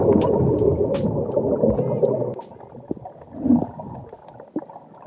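Muffled underwater sound of bubbling, gurgling water picked up by a submerged camera, with light clicks; it drops away sharply about two seconds in, leaving only faint low sounds.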